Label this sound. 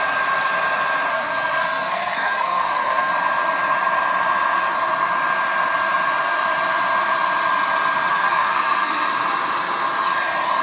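heat gun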